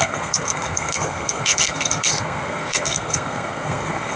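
A small square of colour origami paper crinkling and crackling between fingers as it is folded and pressed: scattered soft crackles, the sharpest about three seconds in.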